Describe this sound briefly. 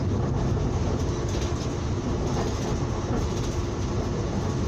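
Passenger train running steadily at speed, heard from inside the carriage: a continuous low rumble with faint scattered clicks of the wheels over the rails.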